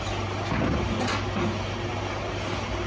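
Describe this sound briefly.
Manual metal lathe running with a steady low hum and machine noise.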